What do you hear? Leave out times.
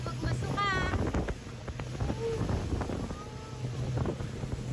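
A small motorboat's engine running with a steady low drone, under wind rushing on the microphone and the wash of water.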